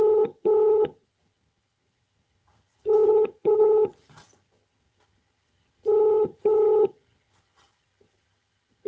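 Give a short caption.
British telephone ringing tone of an outgoing call that has not yet been answered.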